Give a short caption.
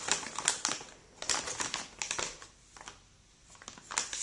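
Clear plastic dog-treat bag crinkling as it is handled and turned over in the hand, in three spells of crackling.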